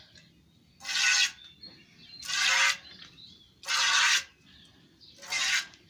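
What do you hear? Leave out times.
Milk squirting from a cow's teat into a pail as it is hand-milked with one hand.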